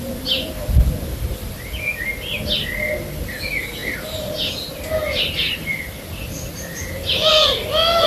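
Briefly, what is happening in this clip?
Birds chirping in the background: many short, high chirps scattered throughout.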